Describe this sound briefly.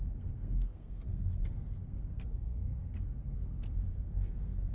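Car driving along a road, heard from inside the cabin: a steady low rumble of engine and tyres.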